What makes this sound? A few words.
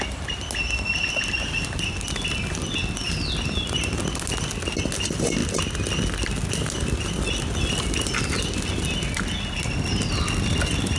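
bird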